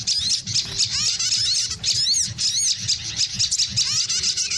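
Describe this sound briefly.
A mixed bird-lure recording: sooty-headed bulbuls calling in agitated alarm together with sunbird and prinia chirps, a dense, loud chatter of rapid high notes with no break.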